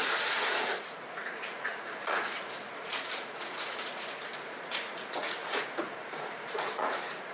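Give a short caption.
Packing tape being peeled by hand off a cardboard delivery box: several longer tearing strips among scattered taps and clicks of cardboard and small items being handled.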